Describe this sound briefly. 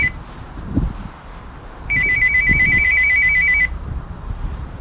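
Apartment-block door intercom sounding its calling tone from the keypad panel.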